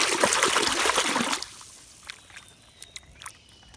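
Pond water splashing and sloshing as a hand swishes a mud-caked toy bus through it to wash it. The splashing is loud for about the first second and a half, then drops to faint trickles and drips.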